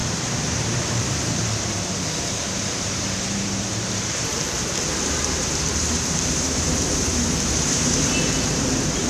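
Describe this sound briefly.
Heavy rain falling on a busy city road, a steady hiss, with traffic engines and tyres on the wet road.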